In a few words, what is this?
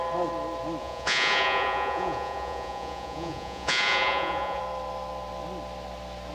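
bell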